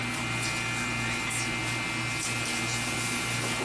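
Steady low electrical hum with faint high, even tones above it, unchanging throughout; a faint knock near the end.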